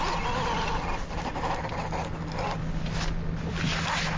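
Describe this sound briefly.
Boat engine idling with a steady low hum, with a few brief bursts of rustling noise.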